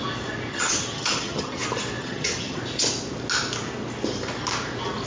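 Close-up eating sounds while picking at king crab legs: about a dozen short, wet smacks and clicks at an irregular pace from the mouth and from sucking the fingers.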